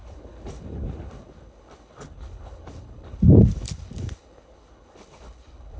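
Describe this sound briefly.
Pencil sketching on paper: soft scratching strokes of the graphite across the sheet, broken by a few short, dull thumps.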